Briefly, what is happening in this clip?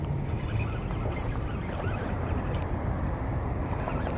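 Steady low rumble of wind on the microphone, with a few faint ticks.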